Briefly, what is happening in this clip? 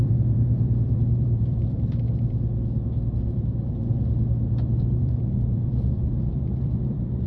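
Steady low drone and rumble of a moving vehicle, heard from inside its cabin.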